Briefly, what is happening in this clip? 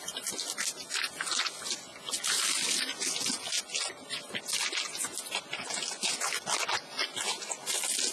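Plastic mail bag crinkling and rustling in quick, irregular bursts as it is handled, with sounds like tearing.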